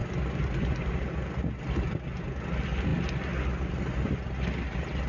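Steady rumble of road and engine noise inside a car driving at highway speed.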